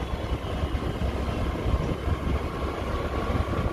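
Steady low rumble of wind buffeting the microphone, mixed with a vehicle running, recorded on the move.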